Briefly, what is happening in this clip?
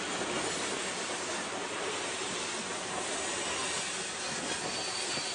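Freight train's hopper cars rolling past on a curve.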